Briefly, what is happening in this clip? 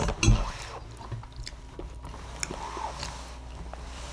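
Someone eating quiche Lorraine: cutlery clinking against a dish at irregular intervals, between chewing and lip-smacking sounds.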